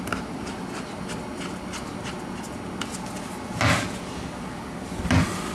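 A smartphone being handled and set down on a table: faint small ticks, then two short knocks about a second and a half apart.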